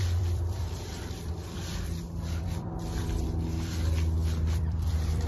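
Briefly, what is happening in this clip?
Gloved hand squeezing and kneading raw minced pork with its seasonings in a dish: soft, irregular squishing and rubbing of the plastic glove in the meat, over a low steady hum.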